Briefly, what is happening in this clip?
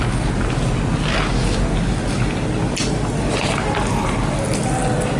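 Soft hand-eating sounds: fingers mixing rice with vegetable curry on a banana leaf, and chewing.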